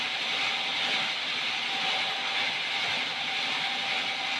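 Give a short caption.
Sawmill band saw cutting timber: a loud, steady rushing noise with a faint whine.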